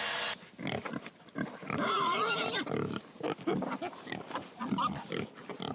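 A cordless plunge track saw running through a cut, stopping abruptly under half a second in. Then a group of pigs grunting in short, irregular bursts, with a wavering squeal about two seconds in.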